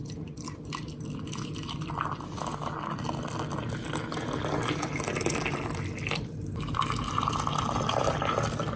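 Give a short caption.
Water poured from an electric kettle into ceramic tea mugs, a steady splashing trickle.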